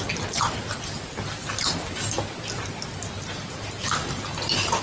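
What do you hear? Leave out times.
Two people chewing samosas and kachori with chutney: an irregular, continuous string of small clicks and smacks from their mouths.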